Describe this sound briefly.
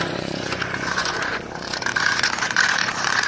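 Toy RC stunt car's small electric motors whining as it spins and flips on concrete.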